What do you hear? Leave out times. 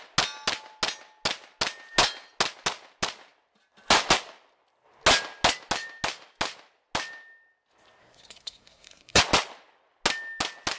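Rapid pistol fire through a practical shooting stage: dozens of shots in fast strings with two short pauses. Many hits on steel targets ring with a brief clear ding.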